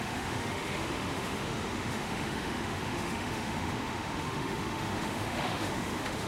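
Fire engine idling at the curb: a steady low engine rumble with outdoor traffic noise.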